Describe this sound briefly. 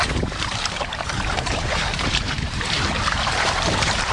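Wind buffeting the microphone, with water splashing along the hulls of kayaks under tow on a choppy sea.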